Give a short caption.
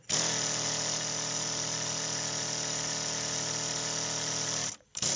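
Graham TVR1A twin-cylinder vertical reversing model steam engine running at speed on compressed air: a steady mechanical whir with a hiss of exhausting air.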